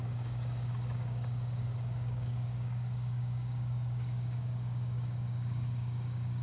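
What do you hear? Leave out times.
Timberwolf TW 230VTR tracked wood chipper's engine running at a steady speed with a constant low hum.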